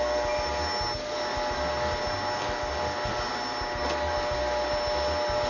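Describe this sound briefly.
Battery-powered toy vacuum cleaner running with a steady whine from its small motor as it sucks up small plastic beads.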